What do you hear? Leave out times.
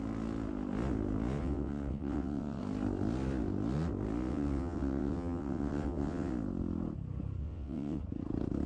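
Dirt bike engine revving up and down as the rider works the throttle along the trail.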